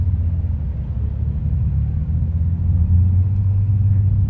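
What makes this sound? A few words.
helicopter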